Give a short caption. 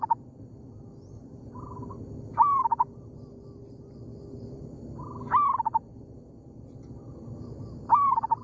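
Zebra doves cooing back and forth.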